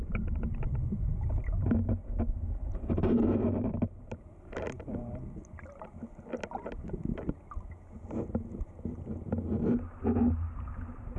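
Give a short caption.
Flowing river water.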